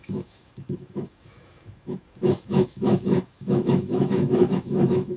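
A pen scratching on a sketchbook page in quick, short, repeated sketching strokes.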